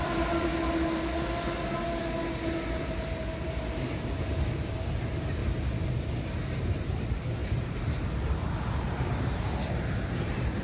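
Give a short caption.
CSX GE diesel locomotives (an ET44AH and an ES44AH) on an intermodal train: the lead unit's multi-chime air horn sounds a long blast, a short one and another long one for the grade crossing.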